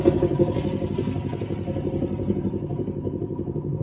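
Motorcycle engine idling, a steady rapid pulsing.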